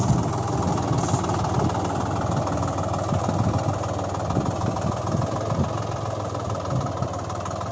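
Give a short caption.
A tractor engine running steadily with a low, knocking hum.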